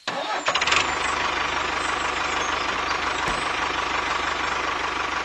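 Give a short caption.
Tractor engine running steadily with a fast, even low chugging.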